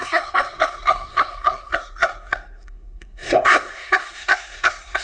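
Young women laughing in two bouts of quick, rhythmic 'ha-ha' pulses, with a short pause between them about two and a half seconds in.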